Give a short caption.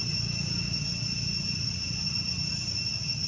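A steady, high-pitched drone from a chorus of insects, with a low rumble underneath.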